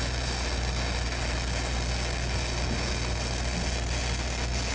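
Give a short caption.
The diesel engine of a Lincoln Dual Maverick 450 engine-driven welder runs with a steady low hum while two welding arcs crackle and sizzle, both of its outputs loaded at once.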